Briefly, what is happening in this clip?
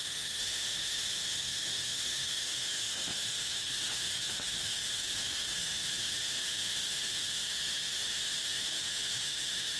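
Steady insect chorus: a continuous high-pitched drone that holds the same level throughout without breaks.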